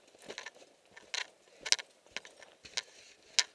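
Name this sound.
footsteps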